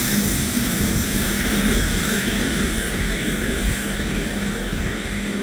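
A train running past with a steady rumble and a low steady hum, slowly fading as it moves away.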